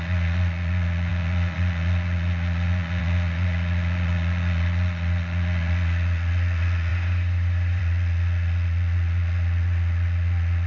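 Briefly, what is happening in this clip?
Boat motor running steadily at cruising speed, a constant low drone with rushing water and wind noise over it.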